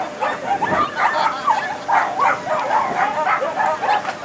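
Many dogs barking and yipping at once, short overlapping calls several a second.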